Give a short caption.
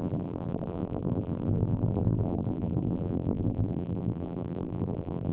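Thunder rolling in a long, continuous low rumble during a thunderstorm.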